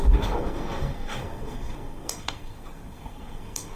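Two pairs of sharp clicks, a little over two seconds in and again near the end, from the switch of a handheld plastic jar lantern being turned on. Low rustling and a soft thump from handling it come near the start.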